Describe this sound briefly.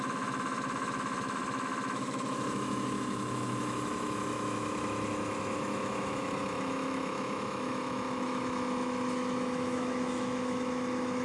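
Common rail injector test bench running: its electric motor and high-pressure pump give a steady machine sound with several steady tones.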